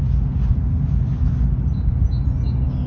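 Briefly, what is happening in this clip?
Backyard ambience: a steady low hum with a few faint, short bird chirps.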